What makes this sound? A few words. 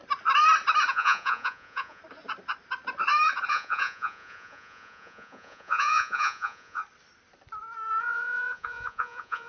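chicken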